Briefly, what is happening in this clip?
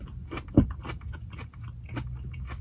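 Close-up mouth sounds of a person chewing a hand-eaten mouthful of grilled tilapia, rice and raw tomato-onion salad: faint, with many small wet clicks and soft crunches.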